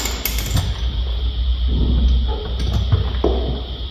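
Sharp clicks and knocks, then rubbing and scraping, as parts of a stripped Audi A6 front door are worked by hand. The loudest clicks come in the first second, with a last click about three and a half seconds in.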